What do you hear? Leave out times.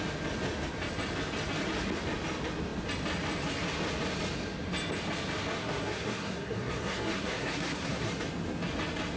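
A freight train's cars rolling past: a steady noise of steel wheels running on rail.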